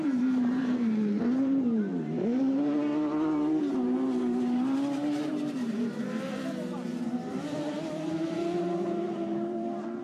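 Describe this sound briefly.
Dirt-track race car engines revving, their pitch rising and falling as the cars accelerate and lift off around the circuit, with several engines overlapping.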